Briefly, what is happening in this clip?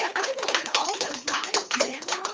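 Audience of children and adults applauding: many irregular hand claps with voices chattering over them.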